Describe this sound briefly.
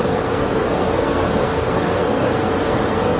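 Laser cutter running as it cuts parts: a steady, unchanging whir with a constant hum.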